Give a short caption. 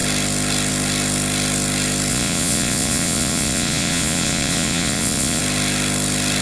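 Hot-air rework gun blowing steadily while it heats a shorted VRM MOSFET to desolder it from a motherboard.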